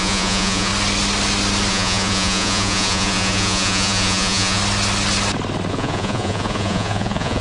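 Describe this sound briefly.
UH-1Y Venom helicopter running close by.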